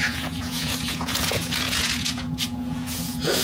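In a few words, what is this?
book pages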